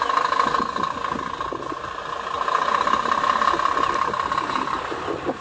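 Scania semi-truck's diesel engine running at low speed as the truck creeps across a wooden plank bridge, with a steady whine running through it.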